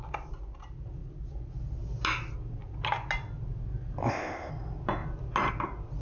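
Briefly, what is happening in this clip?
Irregular clicks, taps and knocks of small plastic and metal parts and a hand tool as a Toshiba e-Studio 856 copier's CD3 waste-toner drive unit, with its gears and shaft, is taken apart by hand.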